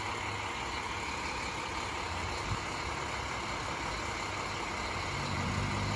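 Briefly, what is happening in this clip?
A fire truck's diesel engine running as the truck pulls out of its garage.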